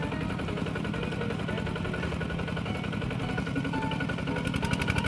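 Kubota RT120 single-cylinder diesel engine on a walk-behind two-wheel tractor running steadily with a fast pulsing beat, growing a little louder near the end, while the tractor is stuck in mud.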